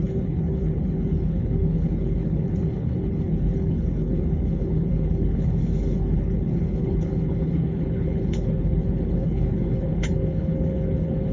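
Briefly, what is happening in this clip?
Cabin noise of an Airbus A320ceo taxiing: a steady low rumble with a few steady hums.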